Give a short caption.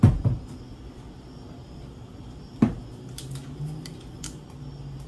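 Dull knocks of seasoning bottles handled and set down on a kitchen counter.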